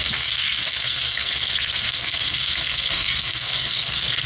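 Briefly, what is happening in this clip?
Chopped ginger and garlic sizzling steadily in hot oil in a steel pan, with a metal spatula scraping and stirring.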